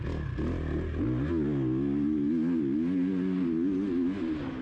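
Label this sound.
dirt bike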